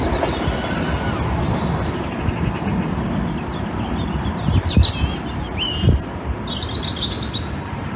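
Small birds chirping repeatedly over low outdoor background noise, with two sharp knocks about four and a half and five and a half seconds in. Near the end the sound changes to a steady hiss.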